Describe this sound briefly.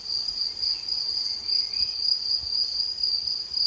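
Grassland insects chirring in a steady, high, continuous trill, with a few short bird chirps over it.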